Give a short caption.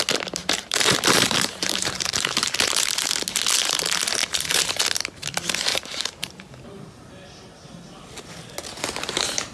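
Plastic wrapper of an individually packed pumpkin rice cake being torn open and handled.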